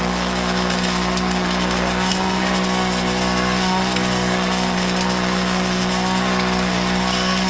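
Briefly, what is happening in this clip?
Small gas engine of lawn-care equipment running steadily at high throttle.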